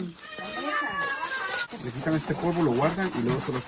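A single long, high-pitched animal call, falling slightly in pitch over about a second and a half, followed by a low voice talking.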